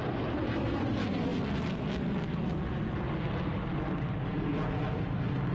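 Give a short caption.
Jet aircraft flying past low at an air show: loud engine noise comes on suddenly.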